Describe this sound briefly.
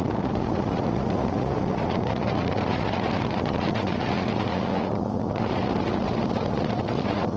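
Flex-wing microlight trike's engine running steadily in flight, with wind rushing over the microphone.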